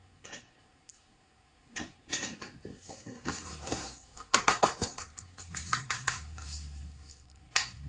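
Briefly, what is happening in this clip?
Small plastic diamond-painting drills rattling and clicking against a plastic drill tray and a small plastic drill container as they are shaken and handled, in quick runs of clicks.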